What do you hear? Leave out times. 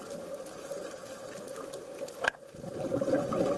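Underwater sound recorded by a small camera: a steady rushing of water that swells and fades.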